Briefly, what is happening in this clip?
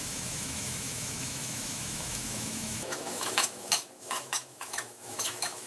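Chicken and onions sizzling steadily in oil in an aluminium karahi.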